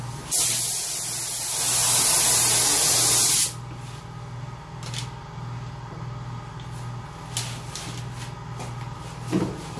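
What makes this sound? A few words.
spray gun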